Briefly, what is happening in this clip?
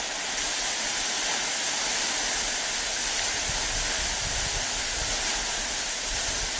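Waterfall water rushing in a steady, full roar.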